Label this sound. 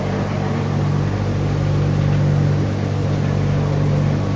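machine hum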